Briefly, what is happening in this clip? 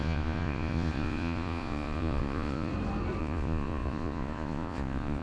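Busy city street at a crosswalk: a steady low rumble of traffic, with the voices of passing pedestrians.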